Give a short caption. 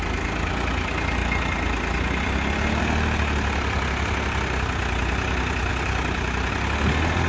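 Farmtrac 60 tractor's diesel engine running hard under heavy load while hauling a full trolley through soft sand, with the front wheels lifting.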